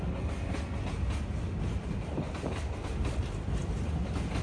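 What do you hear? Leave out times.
R143 subway train pulling out along the platform, its wheels clacking over the rail joints under a heavy rumble.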